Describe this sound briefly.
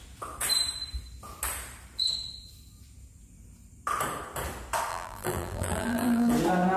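Table tennis rallies.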